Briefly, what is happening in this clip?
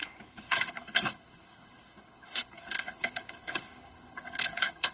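Socket ratchet wrench clicking in quick runs with short pauses between them as it runs down the bolts of a manual transmission case.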